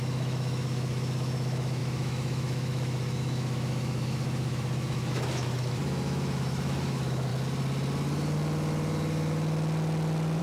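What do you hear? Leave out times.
Diamond T truck's engine running under way, heard from inside the cab with no door glass fitted.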